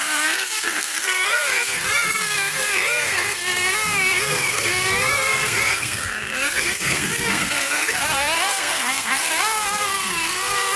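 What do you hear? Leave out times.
Lawn mower engine running steadily while mowing, its pitch wavering up and down over and over.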